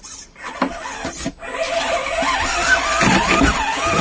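Mini RC crawler's small electric motor and gears whining, the pitch rising and falling as the throttle is worked, with scattered knocks as it climbs over rock. The whine comes in about two seconds in; before that there are only a few faint clicks.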